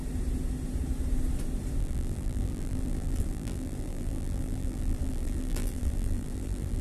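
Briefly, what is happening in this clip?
Car driving: a steady low rumble of engine and road noise with a faint steady hum, and a few faint ticks.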